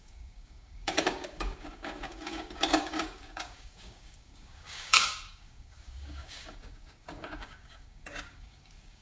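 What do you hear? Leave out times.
Irregular clicks, taps and scrapes of hand work on a pickup's dash instrument cluster on a workbench, as the plastic housing is handled and worked with screwdrivers.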